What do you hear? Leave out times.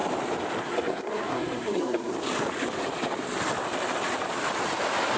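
Steady wind rush buffeting the microphone of a fast-moving camera, mixed with the rolling roar of longboard wheels on asphalt.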